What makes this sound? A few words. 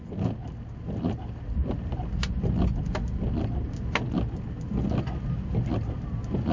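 wind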